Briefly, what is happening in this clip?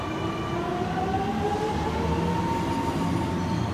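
Sydney double-deck electric train departing the platform: its traction motors whine, rising in pitch as it accelerates, over the rumble of the wheels on the rails.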